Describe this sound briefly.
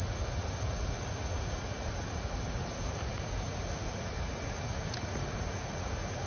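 Steady, high-pitched chorus of insects, the kind of late-summer chirring of crickets heard under trees.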